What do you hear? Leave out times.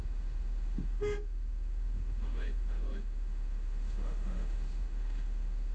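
Car engine running, heard from inside the cabin as a steady low rumble.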